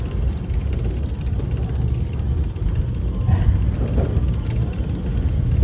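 Bicycle coasting, its freewheel hub ticking rapidly, over a steady rumble of wind and road noise on the phone's microphone.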